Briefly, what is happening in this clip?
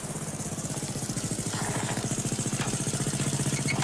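Motorcycle engine running with a fast, even beat, growing steadily louder as it draws near.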